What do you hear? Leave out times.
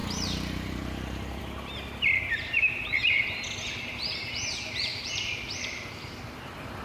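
Birds chirping in quick runs of short, sharp notes, in about four loud bouts, over a steady outdoor background.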